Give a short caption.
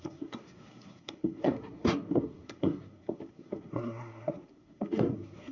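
A furnace draft inducer's blower housing being handled and fitted onto the collector box.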